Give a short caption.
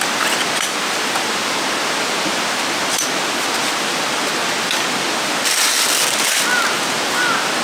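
Steady rush of running water throughout, over which scattered sharp clicks and clinks of metal tarp poles and camp gear being handled come and go, with a few short bursts of rustling.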